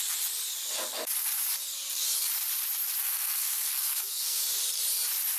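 Angle grinder with a sanding disc running against hardwood: a steady abrasive hiss over the motor's whine as it sands the curved edge, with a short dip about two seconds in.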